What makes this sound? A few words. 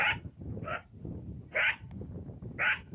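animal call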